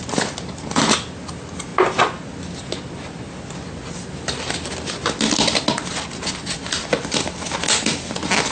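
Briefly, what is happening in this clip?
Hands opening a clear plastic canister and sliding out its contents: irregular clicks, scrapes and crinkles of hard plastic packaging.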